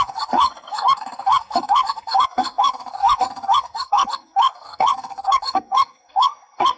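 White-breasted waterhen calling: a steady, repeated run of short notes, each rising in pitch, about two a second, with a brief break near the end.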